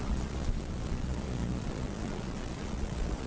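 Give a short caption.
Heavy rain with rolling thunder: a steady, dense hiss of rain.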